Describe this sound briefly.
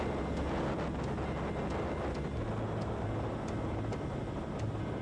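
Steady drone of a Volantex Ranger 757-3 RC plane's 3715 brushless outrunner motor and 1060 propeller in cruise flight, mixed with wind rushing over the onboard camera's microphone.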